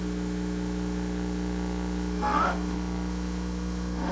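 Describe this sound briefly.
Steady electrical mains hum with a stack of buzzing overtones, picked up on the recording.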